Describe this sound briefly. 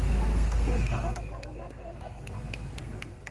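Many tall fountain jets rushing, a steady loud spray with a heavy rumble, under indistinct crowd voices.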